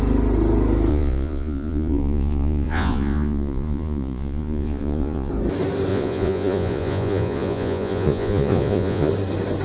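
Yamaha 9.9 hp outboard motor running steadily, driving a small skiff at speed, mixed with wind and water rushing past the hull. The tone changes abruptly a little over halfway through.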